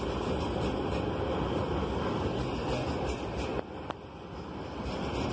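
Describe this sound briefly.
Loaded hopper wagons of a long freight train rolling past close by.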